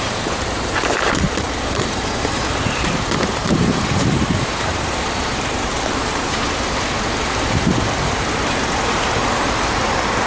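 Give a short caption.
Subaru Legacy's EJ25 2.5-litre flat-four idling steadily, heard at the exhaust.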